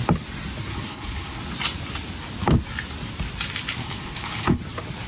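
Cleaver slicing down through a block of tofu and knocking on a wooden chopping board: three distinct thuds about two seconds apart, with a few lighter taps between them, over a steady faint hiss.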